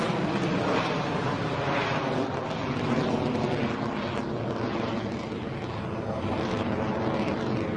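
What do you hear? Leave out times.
Jet noise from an F-22 Raptor's twin Pratt & Whitney F119 afterburning turbofans as the fighter manoeuvres overhead: a loud, steady rush.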